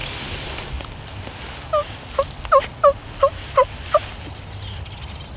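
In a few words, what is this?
turkey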